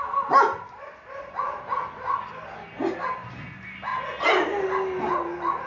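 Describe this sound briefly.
A dog barking over and over, in runs with brief pauses.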